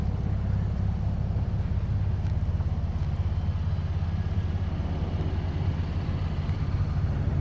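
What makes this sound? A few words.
truck engine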